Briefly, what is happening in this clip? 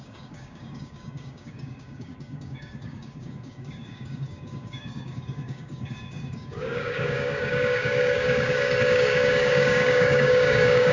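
Pere Marquette 1225, a 2-8-4 Berkshire steam locomotive, sounding its steam whistle as it approaches.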